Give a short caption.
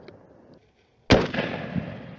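Aerial canister shell fireworks from a TNT NX Level reloadable kit bursting.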